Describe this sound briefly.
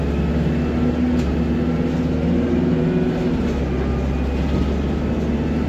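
Diesel engine of an Alexander Dennis Enviro 200 single-decker bus heard from inside the saloon as it accelerates.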